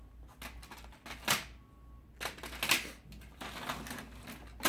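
Hard plastic clicks and clatter from toner cartridges being set into an HP M451 colour laser printer's toner drawer and the drawer being slid in. There are several separate knocks, with the sharpest near the end.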